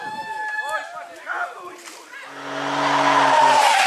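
Spectators shouting for the first couple of seconds. Then a rally car's engine is heard approaching at high revs, growing steadily louder until the car passes close by at the end.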